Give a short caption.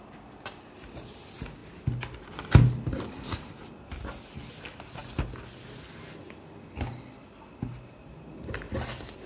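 Hands handling a cardboard Blu-ray box set on a table: scattered taps and knocks of card against card and tabletop.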